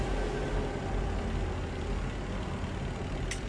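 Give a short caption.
Steady low rumble with a hum.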